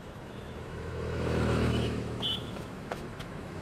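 A motor vehicle driving past, its engine and tyre noise rising to a peak about two seconds in and fading away, with a brief high chirp and a couple of light clicks after it.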